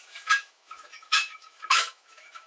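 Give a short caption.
Wrapping being rustled and pulled away from a rusty pressed-metal toy trailer, with many light clinks and clicks as its metal parts are handled.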